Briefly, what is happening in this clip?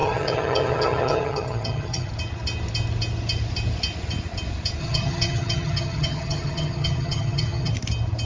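Air horn of an approaching diesel locomotive sounding long blasts over the steady low rumble of the train.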